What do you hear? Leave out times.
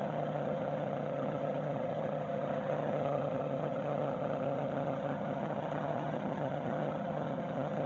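Honda Rebel 500's parallel-twin engine running at a steady cruise under a motorcycle rider.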